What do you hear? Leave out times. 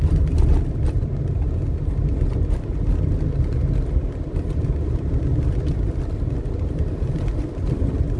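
Car driving along a city street, heard from inside the cabin: a steady low rumble of engine and tyres on the road.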